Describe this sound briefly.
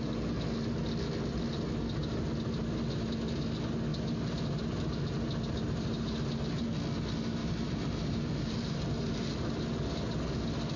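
Tractor engine running steadily with a constant low hum while driving a mounted fertilizer spreader at work, along with a steady high hiss from the running spreader.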